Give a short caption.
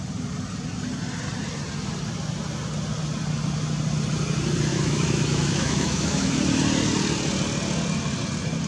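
A motor vehicle engine running with a steady low hum, growing steadily louder.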